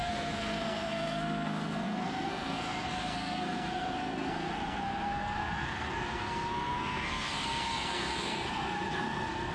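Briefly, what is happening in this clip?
Racing go-kart running at speed.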